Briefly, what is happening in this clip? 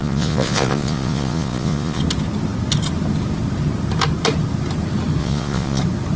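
Plastic parts of a Yonanas machine clicking and knocking together as the gearbox and front plate are fitted back into the housing by hand.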